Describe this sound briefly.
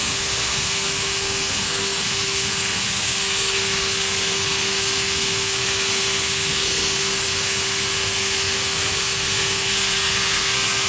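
CNC profile-cutting torch cutting through a steel plate: a steady, even hiss.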